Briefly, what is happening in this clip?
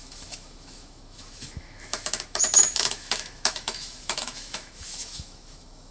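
Plastic clicks and clatter from a toy remote-controlled monster truck being handled and knocked about by a small child.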